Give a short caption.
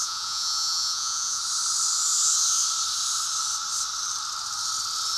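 Chorus of Brood X periodical cicadas.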